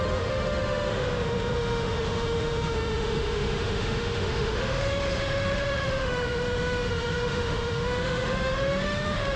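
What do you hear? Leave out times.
FPV quadcopter's electric motors and propellers whining in flight.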